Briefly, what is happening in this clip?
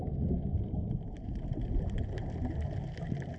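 Muffled underwater sound of scuba breathing.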